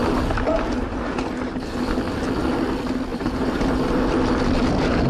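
Mountain bike rolling down a packed-dirt flow trail: tyres running over dirt and leaves with a steady rush of riding noise, getting louder near the end as the bike picks up speed.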